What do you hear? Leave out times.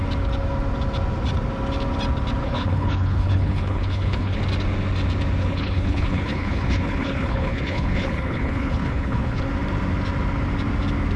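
Motor vehicle engine running steadily, loud and close, with a constant low hum.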